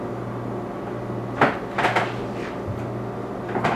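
Large kitchen knife cutting and trimming fat from raw lamb on a wooden cutting board: a few short, sharp cutting strokes, about 1.6 s and 2 s in and again near the end, over a steady low hum.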